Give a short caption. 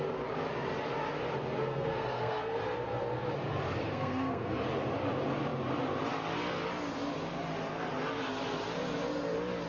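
A field of dirt-track late model race cars running laps together, several engines at once, their pitch rising and falling as they accelerate out of the turns and pass by.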